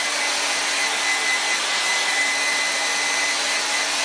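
Handheld hair dryer blowing steadily over freshly stencilled paint to dry it, a constant rush of air with a thin, steady high whine.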